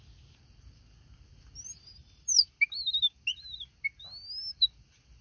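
A baby macaque's high, whistle-like calls: one long arching note, then several short squeaks gliding up and down, and a final rising note, all within about three seconds.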